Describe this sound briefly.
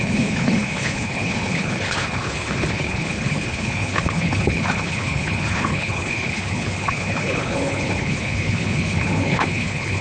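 Outdoor ambience through a hunting ground blind: a steady high-pitched whine, a low rumble and a few faint scattered clicks.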